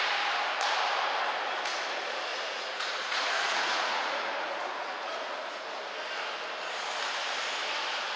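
Ice hockey play on the rink: a steady hiss of skate blades scraping the ice, broken by a few sharp cracks of sticks striking the puck about one, two and three seconds in.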